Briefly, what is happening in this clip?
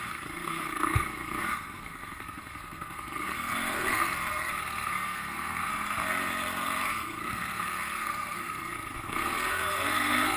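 Dirt bike engine revving up and down as it is ridden along a rough, rutted trail.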